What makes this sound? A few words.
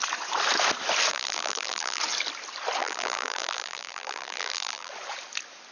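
water splashing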